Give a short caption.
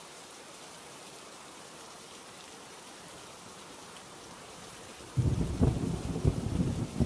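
Heavy rain falling steadily.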